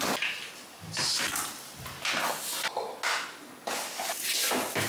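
Cooked moi moi pouches, plastic bags of steamed bean pudding, lifted out of a pot and set into a plastic bowl: a string of short rustles and soft knocks with brief pauses between them.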